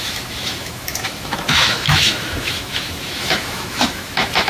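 Scattered clicks from a computer mouse and keyboard being used, with a short rustle about two seconds in and a quick run of clicks near the end.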